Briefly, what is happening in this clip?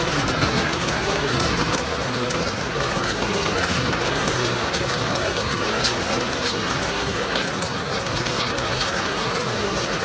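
Steady heavy rain falling.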